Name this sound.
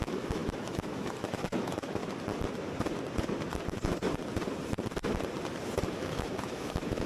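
fireworks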